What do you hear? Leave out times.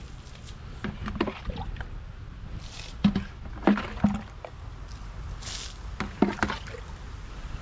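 Water being handled in a container: irregular knocks and clatters with a few short splashes and drips.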